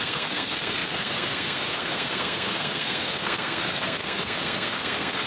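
A thin waterfall spilling down a rock face and splashing onto stones: a steady rush of falling water.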